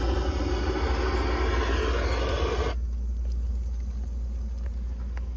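Hand-held propane torch hissing as it lights paper in a wood furnace's firebox, shut off abruptly about two and a half seconds in. Beneath it, the furnace's powered-up blower keeps up a steady low hum.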